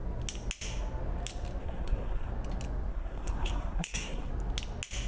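A flint lighter clicking as it is struck and held to a thread end to melt it, a handful of sharp clicks at uneven spacing over a steady noise.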